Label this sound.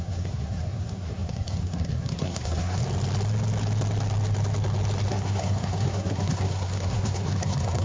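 car engine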